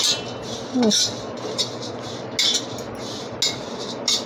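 Metal spatula scraping against an iron kadhai in about five short, irregular strokes, stirring grated dried coconut as it roasts.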